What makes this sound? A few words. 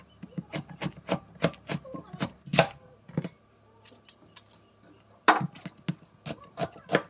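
knife chopping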